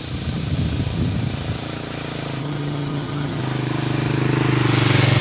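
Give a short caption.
A motor vehicle passing by.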